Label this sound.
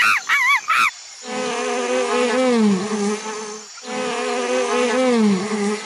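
wasp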